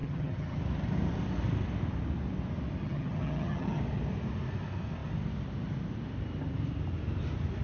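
Steady low street-traffic noise from passing motorbikes and cars, mixed with wind on the microphone.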